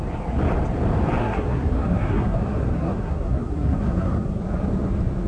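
A vehicle engine running, a steady low rumble.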